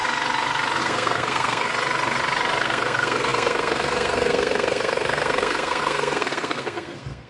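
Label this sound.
power tools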